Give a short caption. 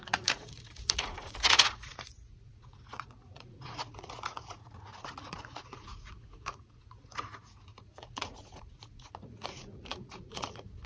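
Hands handling a cardboard blister card and clear plastic dome while packing a pacifier: irregular rustling and crinkling of card and plastic with scattered clicks.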